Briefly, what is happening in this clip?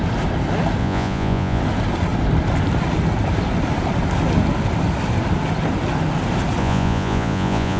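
Wind on the microphone over lapping water, with motorboats running in the distance.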